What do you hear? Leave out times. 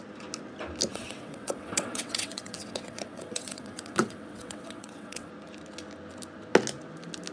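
Plastic slime tubs being handled on a tabletop, with a scatter of small clicks, rustles and crackles and two sharper snaps, as a lid is pulled off a tub of foam-bead slime.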